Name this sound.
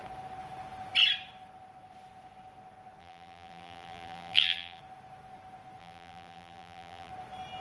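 budgie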